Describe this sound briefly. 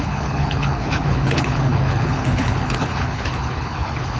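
Patterdale terrier puppy splashing and scrabbling in a plastic tub of water: short knocks and splashes against the plastic throughout, over a steady low hum.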